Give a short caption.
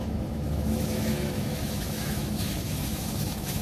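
Steady low rumble of a gas stove burner heating a pot of water, with a few faint soft ticks from a metal spoon as meatball paste is scooped and dropped in.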